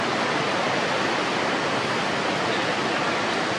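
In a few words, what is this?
hiss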